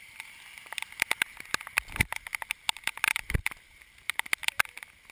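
Heavy rain in a downpour: a steady hiss with dense, irregular drop strikes landing close to the microphone, and two heavier low thumps in the middle.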